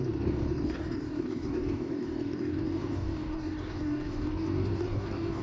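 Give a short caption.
Kawasaki KX250XC two-stroke dirt bike engine running under throttle and revving.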